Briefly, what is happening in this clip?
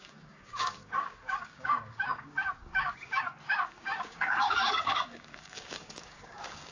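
Domestic fowl calling.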